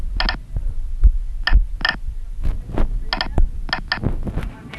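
Short, sharp key clicks from a CNC simulator app's on-screen keypad as a G-code line is typed, about eight of them, several in quick pairs, over a low thumping rumble.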